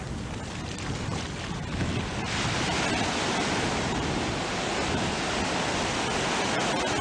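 Ocean surf washing over the shallows, a steady rushing noise that gets louder about two seconds in and stays up.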